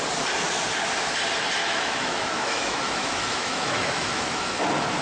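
Single-head aluminium profile cutting saw machine running, a loud steady noise with a faint high whine.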